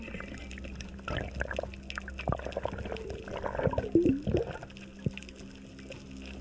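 Underwater sound picked up through a GoPro's dive housing: water moving with scattered clicks and a steady low hum, and a short run of gurgling bubbles about four seconds in.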